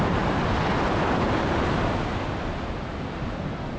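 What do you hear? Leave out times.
Sea waves breaking and washing up a sandy beach.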